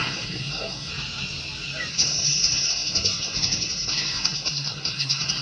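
A high, rapidly pulsing insect trill starts suddenly about two seconds in and keeps going, with a few faint short chirps around it.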